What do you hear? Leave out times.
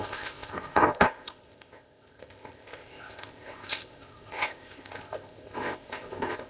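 Close-up biting and chewing of a cake rusk, a soft toasted cake snack.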